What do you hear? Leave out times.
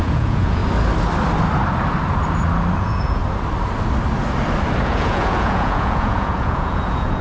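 City street traffic.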